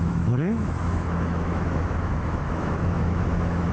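Kawasaki Z900RS inline-four engine running at steady cruising revs, a constant low hum mixed with road and wind noise.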